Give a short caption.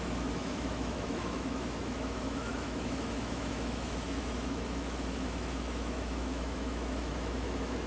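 Tunnel car wash dryer blowers running: a loud, steady rush of air.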